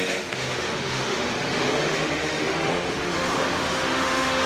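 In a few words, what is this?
speedway motorcycle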